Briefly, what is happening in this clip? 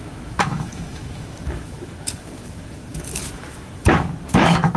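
Water splashing and dripping in brief bursts as vegetables are cleaned.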